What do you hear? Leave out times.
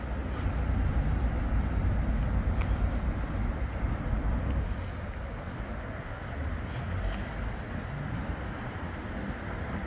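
Bombardier Flexity 2 tram running past close by.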